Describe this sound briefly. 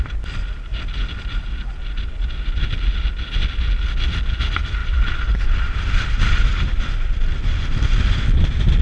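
Strong wind buffeting the microphone in uneven gusts.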